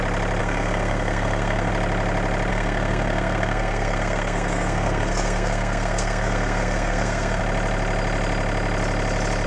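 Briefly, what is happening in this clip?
John Deere 2032R compact tractor's three-cylinder diesel engine running at a steady speed while its front loader raises a heavy roll of wire.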